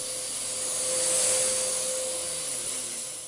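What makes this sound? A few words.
vacuum cleaner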